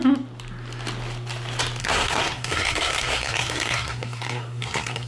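Thin plastic zip-top bags of wooden beads crinkling as they are handled, a dense run of crackles and small clicks starting about two seconds in.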